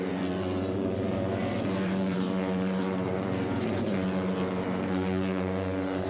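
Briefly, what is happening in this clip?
Racing motorcycle engines running on the circuit.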